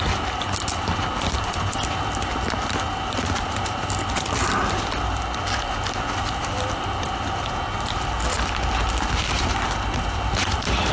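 Handling noise from fingers moulding polymorph plastic around a stunt kite's spar joint: scattered small clicks and crinkling, with the kite fabric rustling.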